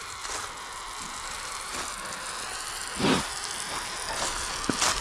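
A steady hiss that grows slowly louder, with a brief knock about three seconds in and another couple near the end.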